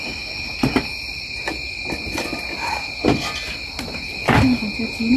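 A steady chorus of insects chirring in several high tones, with a few faint clicks and one sharp knock about four and a half seconds in.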